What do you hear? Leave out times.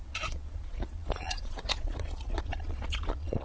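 Close-miked eating: noodles slurped from a bowl of spicy soup and chewed, with many short, wet mouth sounds and bites scattered throughout over a low steady hum.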